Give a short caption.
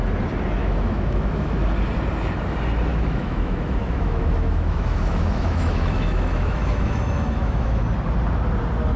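Steady wind rumble on the microphone of a moving camera, over street traffic noise.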